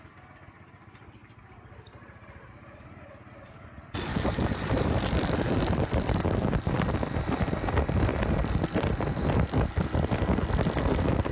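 Motorcycle engine running steadily at a low level. About four seconds in, it gives way abruptly to the much louder sound of the motorcycle under way: heavy wind buffeting on the microphone over the engine.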